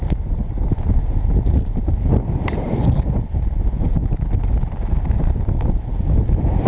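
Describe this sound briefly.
Wind rumbling steadily over the microphone during a parachute canopy descent.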